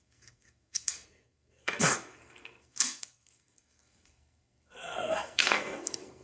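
Metallic clicks and knocks from handling a gas-blowback airsoft M4 while clearing a broken BB jammed in its bolt carrier, with two sharper knocks about one and a half and two and a half seconds in. A longer scraping rustle follows near the end.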